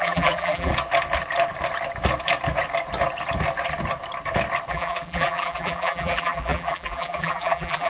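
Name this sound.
water tap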